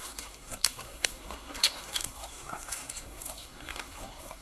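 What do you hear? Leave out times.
A person biting and chewing crisp raw vegetables close to the microphone: a run of crunches.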